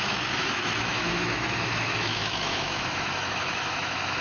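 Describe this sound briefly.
A farm tractor's diesel engine and a milk truck's engine running hard as the tractor tries to tow the truck out of deep mud.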